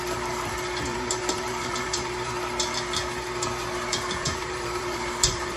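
KitchenAid Professional 6000 HD stand mixer running steadily with one constant motor tone, mixing crumbly chocolate chip cookie dough. Scattered light clicks come as chocolate chips are tipped into the bowl from a bag.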